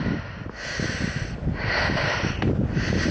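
A person breathing audibly close to the microphone, three hissing breaths about a second apart, over a low rumble of wind on the mic.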